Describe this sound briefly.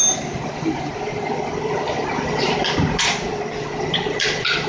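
Sharp clicks and clinks of metal parts being handled: an LPG kit reducer's diaphragm housing and its small screws.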